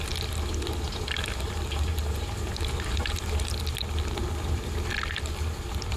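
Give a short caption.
Water spraying inside a running V-Zug Adora N dishwasher, splashing onto dishes and striking close by in sharp drops, over the steady low hum of the circulation pump.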